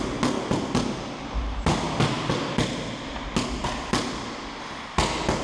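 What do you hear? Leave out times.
Boxing gloves smacking into focus mitts in rapid flurries: runs of sharp smacks in quick succession, broken by short pauses between combinations.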